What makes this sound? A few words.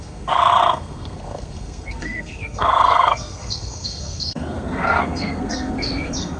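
bird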